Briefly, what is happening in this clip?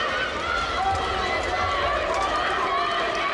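Live indoor handball game: several voices calling and shouting at once, players running on the court, echoing in a large arena.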